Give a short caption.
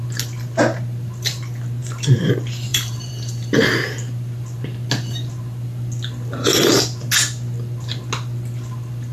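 Close-miked chewing and wet mouth smacks from someone eating boiled mussels and shrimp in butter sauce, with many small scattered clicks.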